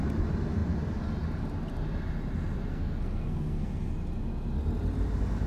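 Steady road and engine rumble of a moving car heard from inside the cabin.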